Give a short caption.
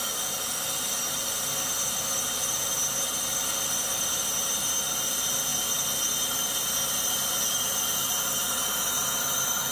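Precision Matthews PM-1127VF-LB variable-speed metal lathe running under power, turning a large metal tube while the cutting tool takes a pre-finish pass.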